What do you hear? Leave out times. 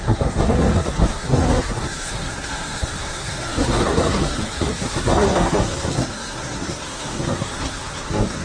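A truck driving slowly along a snowy dirt trail: its engine runs low and steady under tyre and road noise.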